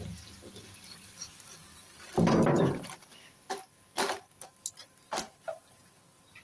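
Kitchen handling noises while fried gol gappa puris are scooped out of a karahi of oil: a short loud clatter about two seconds in, then a string of light taps and clinks from the wire skimmer against the pan.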